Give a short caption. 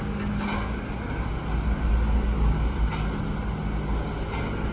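Airport apron ambience: a steady low engine hum from aircraft and ground vehicles.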